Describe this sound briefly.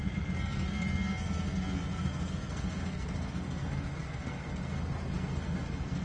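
A steady low mechanical hum with a faint higher whine over it, like a motor or fan running.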